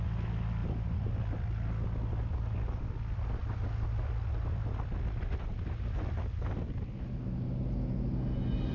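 Single-engine light aircraft's piston engine and propeller running steadily on the ground, heard close through the open cabin door. The engine gets louder near the end as the plane starts to taxi.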